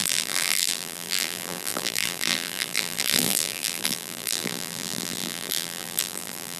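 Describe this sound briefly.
A cat's paws and claws tapping, clicking and scrabbling on a hard floor as it pounces at a string.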